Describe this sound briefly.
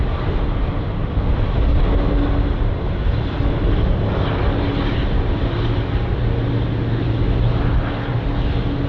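The jet engines of a Singapore Airlines Cargo Boeing 747-412F during touchdown and landing rollout: a loud, steady rush over a deep rumble.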